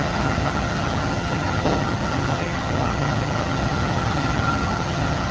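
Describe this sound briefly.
Running noise of an electric train heard from inside the carriage: a steady low rumble of wheels on rail, with a faint steady high tone over it.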